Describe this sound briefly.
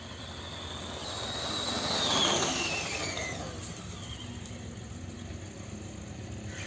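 A motor vehicle passes close by.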